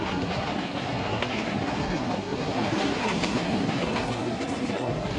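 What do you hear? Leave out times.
Moving passenger train, heard from inside a carriage: steady running noise with wheels clattering over the rail joints.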